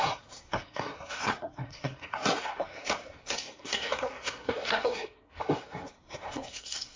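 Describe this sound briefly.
Foil trading-card pack wrappers crinkling and being torn open, with cards handled and riffled: an irregular run of crackles and rustles.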